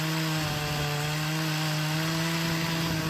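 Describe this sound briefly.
Troy-Bilt TB4218 42cc two-stroke chainsaw running at high revs while cutting into an oak stump.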